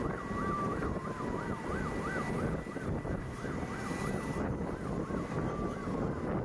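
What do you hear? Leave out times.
A vehicle siren wailing.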